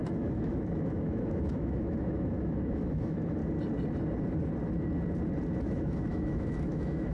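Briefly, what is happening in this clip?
Airbus A321's turbofan engines spooling up to take-off thrust, heard inside the cabin.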